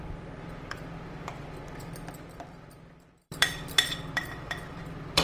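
A spatula scraping and clinking against a glass mixing bowl and the rim of a steel tin as thick batter is scraped out. A few faint clicks over a low hum at first, then a run of sharp clinks in the second half.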